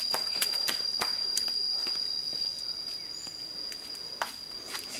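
Steady, high-pitched drone of forest insects, with irregular footsteps on a gravelly dirt track.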